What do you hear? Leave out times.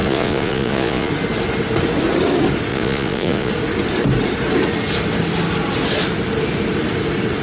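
A paintbrush dabbing and scrubbing acrylic paint onto a heavily textured canvas: light scratchy strokes and scattered taps over a steady low room hum.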